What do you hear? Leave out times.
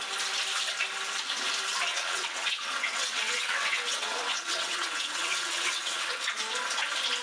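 Kitchen tap running steadily into a sink as freshly boiled buckwheat noodles are rinsed under cold water to wash off their starch.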